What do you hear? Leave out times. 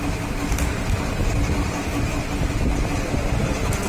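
Steady low rumble and hum of background noise, with a few faint clicks.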